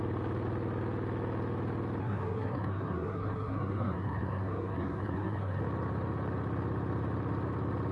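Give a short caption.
Cruiser motorcycle engine running steadily under way, with road and wind noise.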